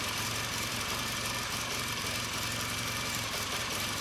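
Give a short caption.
1970 Kawasaki 650-W1SA's vertical-twin engine idling steadily through its stock mufflers.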